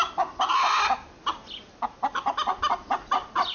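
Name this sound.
chicken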